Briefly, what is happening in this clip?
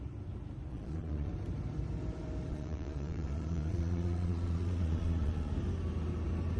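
Heavy diesel earthmoving machinery working.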